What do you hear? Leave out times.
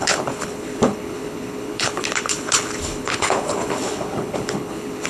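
A cat rubbing and rolling against a plastic ball-track toy.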